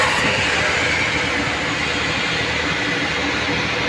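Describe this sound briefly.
Vertical band sawmill running steadily, its blade sawing a mahogany log into planks.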